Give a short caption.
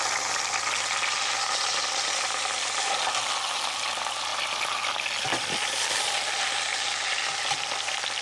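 Prime rib roast searing in a cast-iron camp Dutch oven, fat sizzling and crackling steadily. A couple of faint knocks come as the roast is turned with metal tongs.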